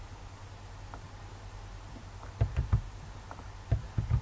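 Computer mouse and keyboard clicks from copying and pasting text, a single one at the start and small clusters of two or three later, over a steady low hum.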